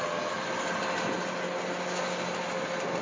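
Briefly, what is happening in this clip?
Kubota DC-93 tracked rice combine harvester running steadily as it crawls through a waterlogged paddy, its engine and threshing works giving an even machine hum with a few held tones.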